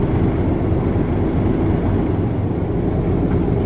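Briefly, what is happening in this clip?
Hino M10U diesel engine of a 1994 Hino Blue Ribbon city bus, heard from inside the passenger cabin while the bus drives.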